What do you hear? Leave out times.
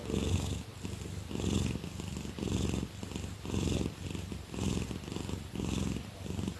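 Calico cat purring, a quiet low rumble that swells and fades with each breath.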